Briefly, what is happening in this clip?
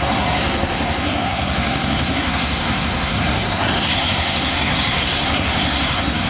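Single-cylinder diesel engine running steadily, driving a circular saw that rips timber lengthwise.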